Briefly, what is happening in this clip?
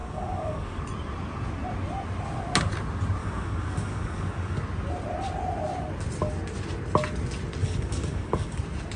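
A dove cooing in short repeated phrases in the background, while a wooden pestle knocks in a clay mortar.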